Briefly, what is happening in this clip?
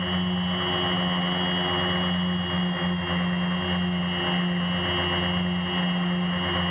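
Rotor Concept HPQ1 quadcopter's electric motors and propellers running in flight: a steady loud hum with a high whine above it, the pitch shifting slightly now and then as the motors adjust.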